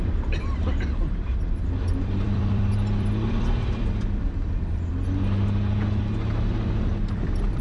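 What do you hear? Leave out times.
Nissan Patrol Y60 engine running under load over rough ground, its pitch rising and falling as the throttle is worked, with a few sharp clicks and knocks.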